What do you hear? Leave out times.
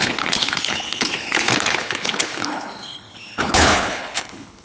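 Handling noise: rustling, tapping and knocking of plastic feed bag, feeder and brooder parts as a chick brooder is refilled with food and water.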